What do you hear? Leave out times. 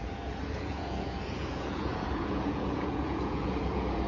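A motor vehicle's engine running steadily.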